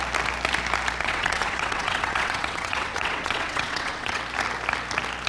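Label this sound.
applause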